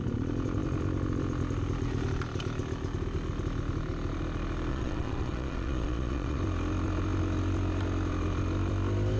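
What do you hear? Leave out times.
Two-stroke dirt bike engine running at low, gently varying revs on a rough trail, with the clatter of the bike over the ground and a few louder knocks late on.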